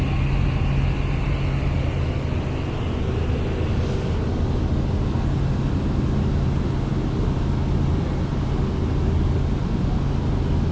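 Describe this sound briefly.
Helicopter engine and rotor noise heard from inside the cabin in flight: a loud, steady drone.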